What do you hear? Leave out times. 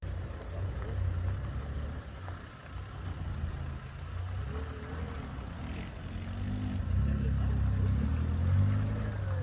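Off-road 4x4 engine running.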